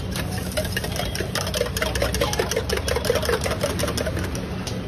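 Metal spoon clinking rapidly against the inside of a steel mug as a liquid mixture is stirred: a fast run of ticks with a light metallic ring, stopping near the end, over a steady low hum.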